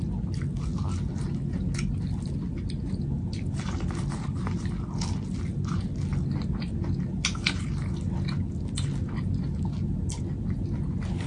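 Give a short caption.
Close-up mouth sounds of eating corn on the cob: kernels bitten off the cob and chewed, with many small wet clicks and crunches, over a steady low hum.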